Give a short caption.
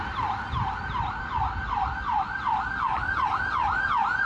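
Ambulance siren in yelp mode: a rapid, continuous rising-and-falling wail. It grows louder as the ambulance approaches.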